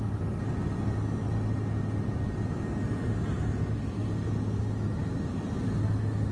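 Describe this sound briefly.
Cabin drone of a BAe Jetstream 32's Garrett TPE331 turboprop engines in flight: a loud, steady low hum with a faint, steady high whine above it.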